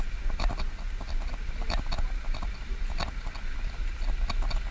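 Footsteps of someone walking on a path, with a sharp footfall about every second and a bit and lighter ones between, over a steady rumble of wind buffeting the microphone.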